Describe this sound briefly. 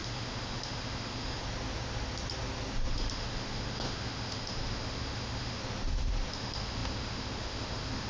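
Computer mouse clicking.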